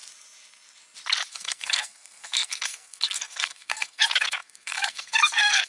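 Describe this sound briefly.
Close, irregular crinkling, rustling and clicking as a technician handles foil-faced duct insulation, piping and tools in a tight space.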